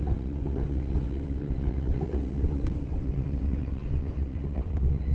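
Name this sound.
train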